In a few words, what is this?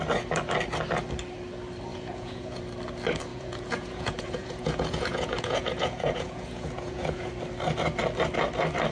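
pizza cutter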